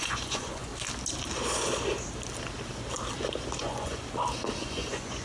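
Close-up biting and chewing of a fried shrimp egg roll, with scattered small crunches and mouth clicks.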